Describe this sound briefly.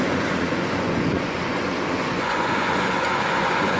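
Kubota DC-105X tracked combine harvester running while cutting rice: its diesel engine and threshing machinery make a loud, steady mechanical drone.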